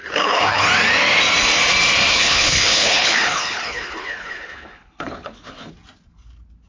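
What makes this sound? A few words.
power tool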